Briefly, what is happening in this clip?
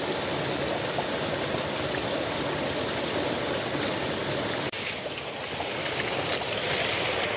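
Small waterfall pouring onto rocks.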